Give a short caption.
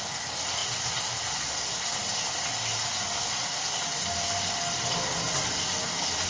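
Pork chops frying in oil in a skillet: a steady sizzle, with a few light clicks as a fork turns them.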